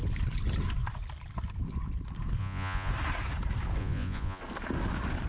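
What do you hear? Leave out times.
Shallow water splashing and sloshing, with scattered sharp splashes, under a heavy rumble of wind on the microphone.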